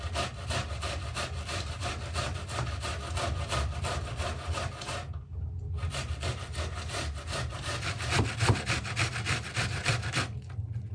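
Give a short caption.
An onion being grated by hand on a stainless steel box grater into a wooden bowl: rapid rasping strokes.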